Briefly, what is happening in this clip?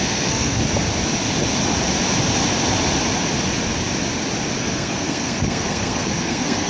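Baltic Sea surf: small waves breaking and washing up a sandy beach in a steady rush.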